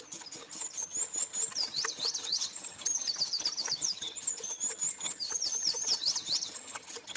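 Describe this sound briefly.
Lamb sucking milk from a feeding bottle, in quick rhythmic pulls and sucks.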